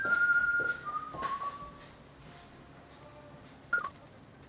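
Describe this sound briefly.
A person whistling a short tune: a few held notes stepping down in pitch.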